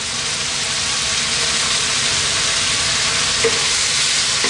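Pork strips and sliced onion sizzling steadily in a hot wok as oyster sauce hits the pan, with a wooden spatula starting to stir the meat near the end.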